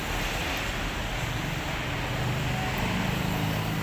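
Steady motor-vehicle rumble, its low engine hum swelling from about one and a half seconds in.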